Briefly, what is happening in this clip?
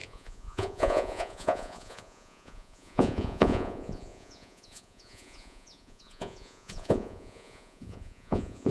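Kindling sticks and split logs being laid into the hearth of a wood-fired oven: irregular wooden clatters and knocks, with several louder bouts as pieces are set down.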